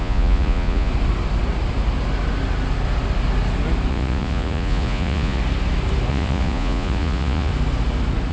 район Чертаново Северное, Москва, Россия - In a park near the Chertanovskaya metro station
Sitting on a bench in a park near the Chertanovskaya metro station. A snow melting machine is working and crows can be heard.
Центральный федеральный округ, Россия, 8 January 2022